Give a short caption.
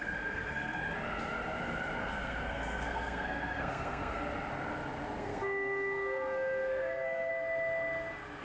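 rapidKL ART Mark III metro train running, heard inside the carriage.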